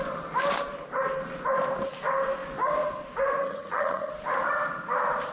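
A hunting dog barking in a steady, regular run, about two barks a second, while trailing a wild boar.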